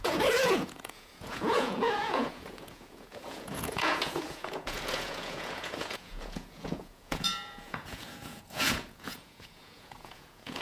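A black fabric backpack being handled and packed: rustling of the bag's fabric and straps, with soft thuds and a few sharp knocks as it is shifted and set down. The sharpest knock comes about three and a half seconds in, another about eight and a half seconds in, and a short rapid rasp a little past halfway.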